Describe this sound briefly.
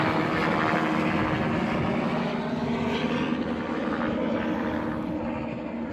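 Helicopter flying past low.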